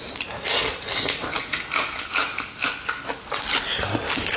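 Close-miked chewing of a mouthful of food with a raw green chilli: many irregular crunches and wet mouth clicks.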